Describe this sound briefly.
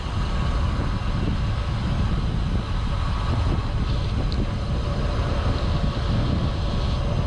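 Steady wind rumble on the microphone and road noise from a road bike riding at speed.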